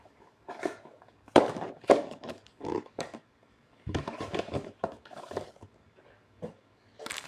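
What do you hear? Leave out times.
Trading card pack wrappers crinkling and tearing, in two spells.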